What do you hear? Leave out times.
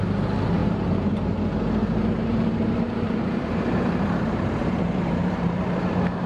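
Car engine running and road noise heard from inside a moving taxi, a steady low hum.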